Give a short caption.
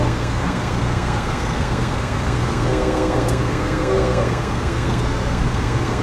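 Locomotive horn sounding for a grade crossing, heard muffled from inside the passenger coach.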